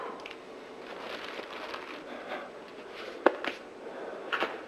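Rustling and crinkling of sacks being handled, with a sharp knock about three and a half seconds in and another brief clatter about a second later.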